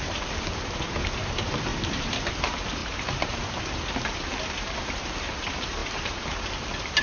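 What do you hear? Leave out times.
Steady rain falling.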